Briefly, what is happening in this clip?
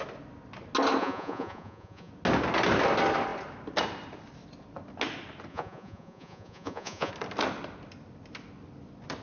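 Irregular clicks, clunks and rattles of hand tools and plastic trim as the dashboard of a 2004 Chevrolet Silverado cab is unbolted and its vents pried out.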